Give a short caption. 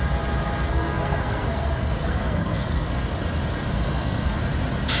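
Union Pacific diesel freight train rolling past, a steady low rumble of locomotive engines and wheels.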